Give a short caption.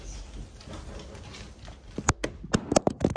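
Low steady room rumble.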